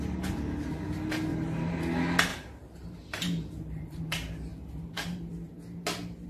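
Baralho cigano cards shuffled by hand, the deck giving a sharp snap about once a second.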